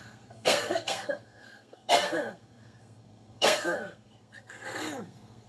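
A woman coughing several times in a row, about five coughs spaced roughly a second apart.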